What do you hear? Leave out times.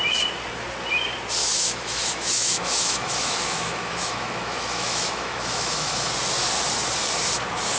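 Foam brush swishing back and forth over a cedar board, stroke after stroke, as it spreads a wet finish along the grain.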